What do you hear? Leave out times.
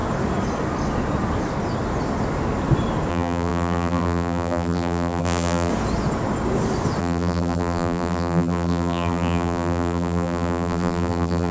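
Outdoor ambience.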